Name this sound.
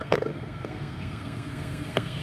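vehicle engine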